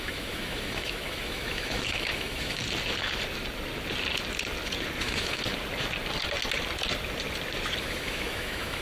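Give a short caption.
Footsteps crunching on twigs and dry forest litter in several bursts, over a steady rush of a small stream.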